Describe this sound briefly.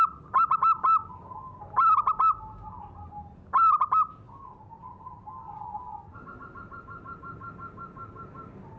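Zebra dove calling.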